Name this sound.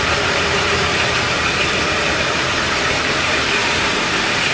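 pickup truck engine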